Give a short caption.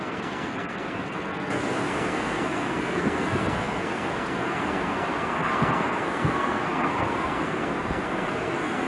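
Gale-force bura wind buffeting the microphone in gusts, with rough waves slapping against a harbour pier.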